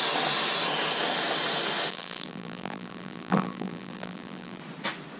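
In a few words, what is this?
aerosol spray can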